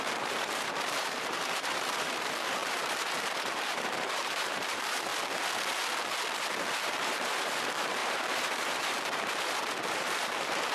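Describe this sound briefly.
A train of passenger coaches rolling past close by: a steady rushing clatter of wheels on the rails.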